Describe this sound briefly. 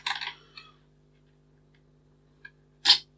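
Anodised shroud back piece being slid along a steel air rifle barrel and fitted against the action.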